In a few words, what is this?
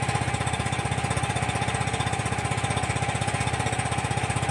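boat engine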